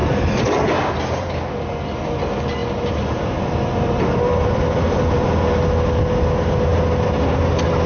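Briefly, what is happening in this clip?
Komatsu PC210LC hydraulic excavator with a demolition processor attachment: its diesel engine runs steadily under a whine that comes and goes. Scattered knocks and cracks sound as the jaws crush concrete and steel.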